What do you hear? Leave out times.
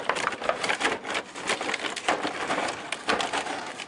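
Clear plastic blister packaging crinkling and crackling continuously as it is handled and pulled apart, with many sharp crackles.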